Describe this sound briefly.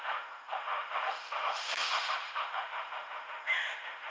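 A six-iron striking a golf ball from the rough.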